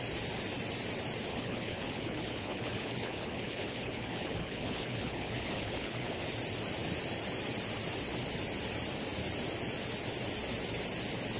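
Steady rush of fast-flowing water in a stone-walled drainage channel.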